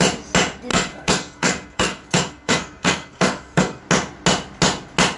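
Hammer pounding a phone charger on a concrete floor in rapid, even blows, about three a second.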